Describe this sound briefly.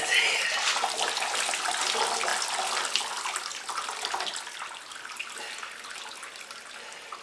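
Water sloshing and splashing in a cooler as a scalded turkey is lifted out, water streaming off its feathers back into the cooler.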